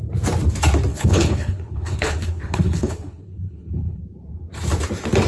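Irregular light knocks, taps and scuffs of a small ball and a cat's paws on a wooden floor during a game of catch, in two busy stretches with a quieter gap just before the end.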